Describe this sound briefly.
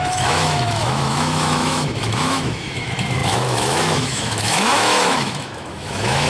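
Monster truck engine revving up and falling back over and over as it is driven hard around a dirt track, with a few brief drops where the throttle comes off.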